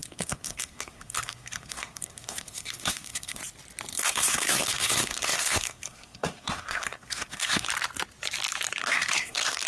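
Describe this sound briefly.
Plastic toy packaging being crinkled and torn open: a blind-pack pumpkin capsule's label peeled off, a clear plastic bag handled, and a crinkly wrapper opened. Sharp clicks and rustles throughout.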